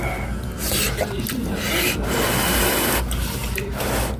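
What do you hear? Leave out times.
A person eating spicy fish stew close to the microphone: irregular slurping, chewing and rasping mouth noises.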